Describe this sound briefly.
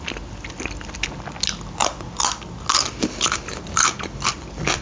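Close-miked eating sounds: soft wet chewing and mouth clicks.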